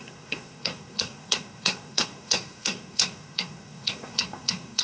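Hammer striking a bullet starter in steady sharp blows, about three a second, the first couple lighter, to drive a tight-fitting 425-grain conical bullet into the muzzle of a .54-calibre Hawken muzzleloader; the bullet is too tight to start by hand.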